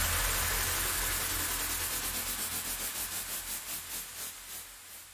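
The fading outro of a rawstyle hardstyle track: a hissing noise wash over a low bass drone dies away steadily, with a pulsing flutter that slows as it fades.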